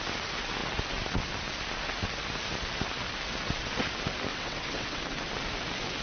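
Steady hiss with scattered clicks and pops, the loudest about a second in: background noise and crackle of an old film soundtrack.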